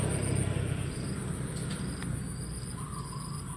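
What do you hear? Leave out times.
Insects chirping steadily with a fine, rapid high pulsing over a low hum.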